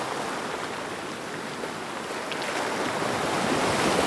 Σέριφος 840 05 - By the sea...